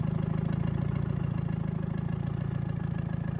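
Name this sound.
diesel engine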